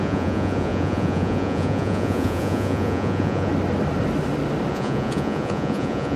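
Car interior noise while driving: tyres on the road and the engine running steadily. The low hum eases off about two-thirds of the way in.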